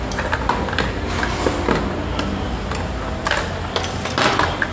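Scattered light clicks and taps of small hard objects being handled, with two louder clicks about three and a half and four and a half seconds in, over a low steady hum.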